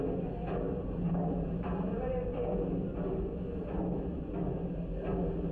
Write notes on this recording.
contact microphones placed on metallic constructions of 32 meters high observation tower. passangers' feets and wind.